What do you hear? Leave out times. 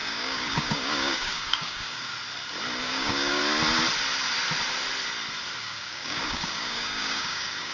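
Motocross bike engine heard from the bike itself, revving up and falling back again and again as it goes through the gears around the dirt track.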